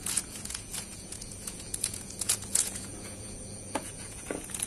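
Small plastic zip bag crinkling in the fingers while tiny parts are picked out of it, with several short crackles and a couple of light clicks near the end as small metal parts are handled.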